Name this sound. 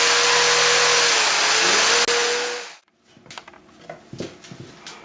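power saw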